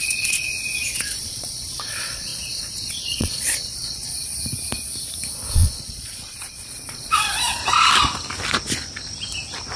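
Steady high-pitched drone of insects in the undergrowth, with a few louder rustles about eight seconds in.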